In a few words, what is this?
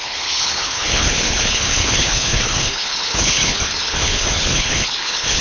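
angle grinder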